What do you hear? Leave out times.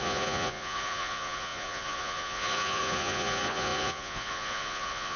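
Band saw mill running and ripping rubberwood planks: a steady hum with a sawing hiss.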